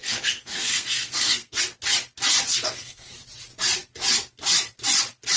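Flat paintbrush loaded with thick acrylic paint dragged across paper in a run of short brushing strokes, about two a second, with a brief pause midway.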